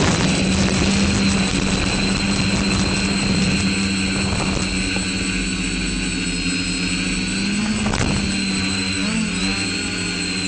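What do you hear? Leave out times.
Quadcopter's electric motors and propellers running with a steady hum and a thin high whine, heard from a camera mounted on the craft, with a rushing noise of air.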